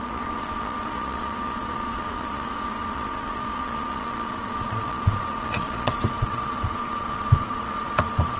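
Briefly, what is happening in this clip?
Steady electrical hum with several constant tones.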